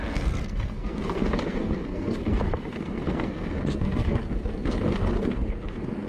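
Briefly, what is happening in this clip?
Electric mountain bike climbing a dirt trail: tyres rolling over dirt and rock.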